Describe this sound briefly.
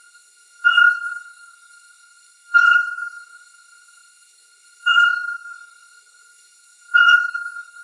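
Eurasian pygmy owl singing.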